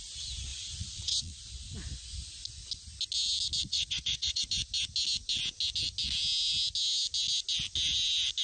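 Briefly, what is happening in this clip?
Minmin cicada screaming while held in the hand.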